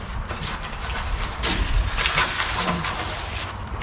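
Rustling and crinkling as a fabric hydration pack and its paper instructions are handled, busiest about two seconds in.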